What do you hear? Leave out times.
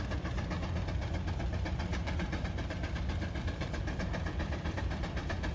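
Steady engine noise with a deep rumble, running evenly without a break.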